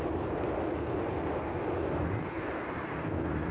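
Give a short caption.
Steady road noise of a vehicle travelling along a rough, unfinished road, with wind rumbling on the microphone.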